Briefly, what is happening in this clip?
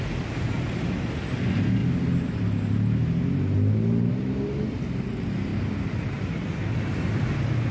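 Road traffic on a busy city street: car and bus engines running in slow traffic.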